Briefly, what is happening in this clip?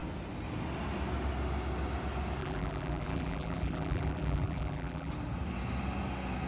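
Heavy trucks' diesel engines running as they drive slowly across the ferry landing, a steady low rumble.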